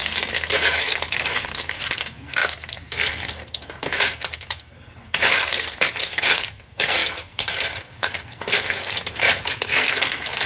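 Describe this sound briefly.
Telescope snail shells clattering against a metal wok and each other as they are stirred in hot liquid, with sizzling. It is a dense, irregular run of clicks and chinks that stops briefly a few times.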